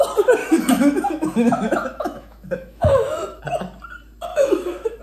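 A person coughing and laughing with a mouthful of extremely spicy instant ramen, with a sharp cough about two and a half seconds in; the coughing is set off by the chilli heat.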